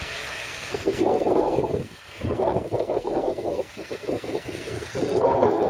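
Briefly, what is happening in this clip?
A van driving slowly past on a town street, mixed with uneven gusts of wind buffeting the microphone.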